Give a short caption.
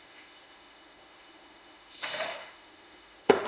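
Vodka poured from a glass bottle into a metal jigger and tipped into a stainless steel cocktail shaker over ice: short splashes of pouring with a few clinks and knocks of metal and glass, some ringing briefly.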